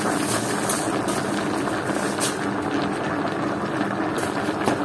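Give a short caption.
Pork-belly aom broth simmering under a pile of flowering Chinese cabbage in a wok: a steady bubbling with scattered faint crackles.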